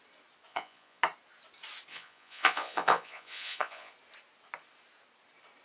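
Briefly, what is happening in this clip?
Serving spoons scraping and scooping soft baked casserole out of a baking tray, with irregular clinks of spoon against the pan and soft squelches of food.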